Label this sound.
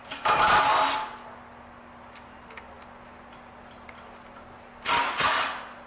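cordless drill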